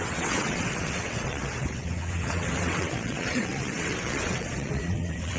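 Small waves washing and breaking in the shallows, with wind buffeting the microphone as a heavy low rumble.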